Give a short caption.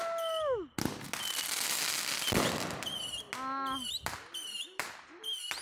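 Aerial fireworks exploding overhead: an irregular string of about ten sharp bangs, some coming in quick pairs.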